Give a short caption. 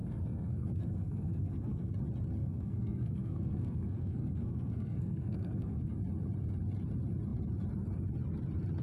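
Steady cabin noise of a Boeing 777 in flight, heard inside the cabin near the wing: the jet engines and the airflow make a deep, even rumble.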